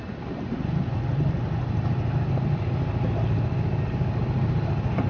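Motorboat engine running steadily, getting louder about a second in.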